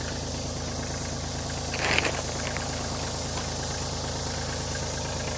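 Compact tractor engine idling steadily, with a brief scuffing noise about two seconds in.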